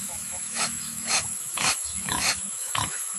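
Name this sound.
duck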